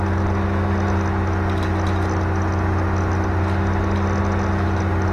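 Steady low electrical hum with an even background hiss, with a few faint ticks about one and a half seconds in and again near the end.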